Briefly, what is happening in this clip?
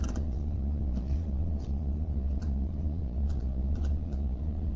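BMW 5 Series F10 engine idling, a steady low rumble heard inside the cabin, with a few soft clicks as the iDrive controller is turned and pressed.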